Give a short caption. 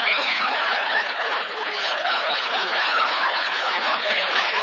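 Live studio audience laughing and applauding without a break, on a 1948 radio broadcast recording.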